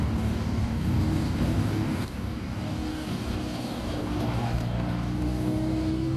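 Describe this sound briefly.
Turbocharged 13B rotary engine of a Mazda RX-7 FC holding a steady note.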